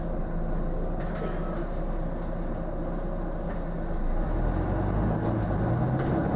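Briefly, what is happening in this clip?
Volvo B9TL double-decker bus's six-cylinder diesel engine running.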